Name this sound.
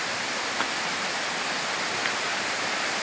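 waterfall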